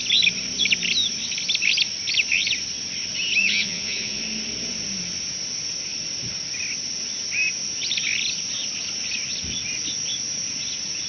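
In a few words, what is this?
bird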